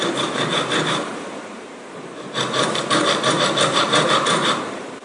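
Hand file rasping back and forth along the edge of a block of green jeweller's carving wax, in two bursts of quick strokes, about eight a second, with a short pause between them.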